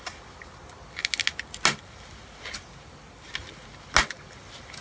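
Pressure flaking a stone point of Kay County chert: a few light clicks as the flaker tip bears on the edge, then two sharp snaps about two seconds apart as flakes pop off the piece.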